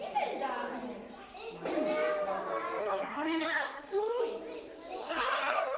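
Young children's voices talking and calling out, several at once.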